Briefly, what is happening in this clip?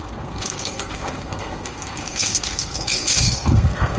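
Dogs whining and yipping with excitement.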